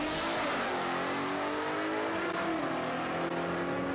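Mustang 3.7 V6 accelerating hard down a drag strip, engine note climbing steadily in pitch as it pulls away, with brief dips near the start and about two and a half seconds in as the automatic shifts up.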